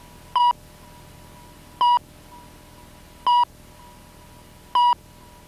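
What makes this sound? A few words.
test tone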